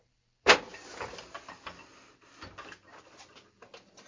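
Someone rummaging through tools to find one for pulling a clip: a sharp knock a little under a second in, then a run of clattering, scraping and small clicks.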